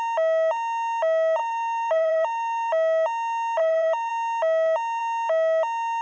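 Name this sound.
siren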